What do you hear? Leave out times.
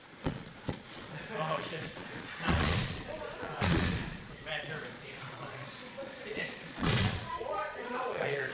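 Judoka being thrown and breakfalling onto the tatami mats.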